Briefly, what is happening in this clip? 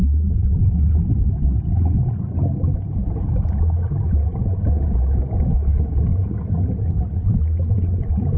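Steady low underwater rumble and bubbling picked up by a camera in a waterproof housing, with air escaping from the sea-walk diving helmets.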